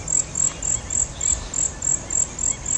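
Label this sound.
insect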